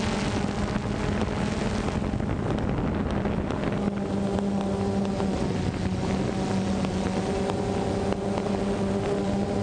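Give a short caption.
DJI Phantom 2 quadcopter's electric motors and propellers whirring steadily right by the microphone. The whine shifts in pitch a few times as the motor speeds change to hold the drone in the air.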